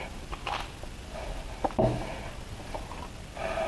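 Hard plastic toy horse being handled on a tabletop: faint rustling of fingers on plastic, one sharp knock about two seconds in as plastic meets the table, and a brief rubbing squeak near the end.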